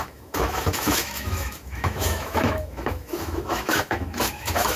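Cardboard box and plastic packaging being handled: irregular crinkling, rustling and light knocks as ring light parts are pulled out, with a sharper knock about three and a half seconds in.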